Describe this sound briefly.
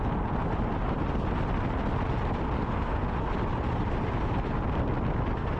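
Steady wind rushing over the microphone with a constant rumble underneath, as on a moving vehicle.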